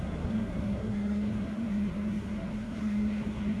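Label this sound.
vehicle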